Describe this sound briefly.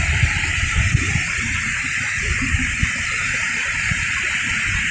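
Waterfall water streaming down a sloping rock face, a steady rushing hiss. Low, uneven wind rumble on the microphone runs under it.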